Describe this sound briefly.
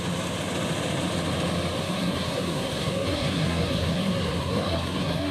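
Kubota DC-105X rice combine harvester's diesel engine running steadily with its threshing machinery while it harvests, a constant low hum. It grows slightly fainter as the machine moves away.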